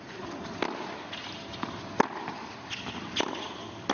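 Tennis ball struck by racquets in a doubles point on a hard court: three sharp pops about a second and a half apart, with fainter knocks between them.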